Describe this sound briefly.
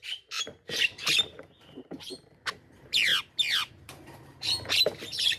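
Javan myna calling in repeated bursts of rapid harsh chatter and clicks, with a few falling whistled notes, the phrases separated by short pauses.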